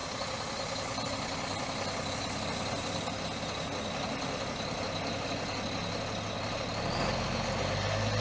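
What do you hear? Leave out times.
Diesel engine idling steadily.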